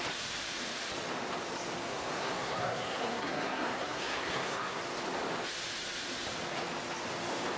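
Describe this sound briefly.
Thermoforming line machinery running: a loud, steady wash of industrial machine noise.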